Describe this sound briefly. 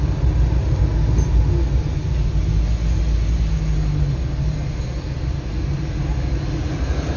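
Road and engine noise heard from inside a car driving through city traffic: a steady low rumble.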